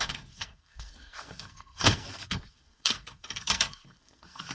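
Plastic hubcaps knocking and rattling as they are handled and put away into storage, with several sharp knocks, the loudest about two seconds in.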